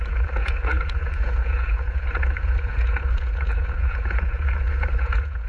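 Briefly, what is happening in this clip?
Mountain bike rolling fast over a wet, stony gravel track: a loud, steady low rumble of wind and vibration on the action camera's microphone, with the crunch of tyres on gravel and frequent small rattling clicks throughout.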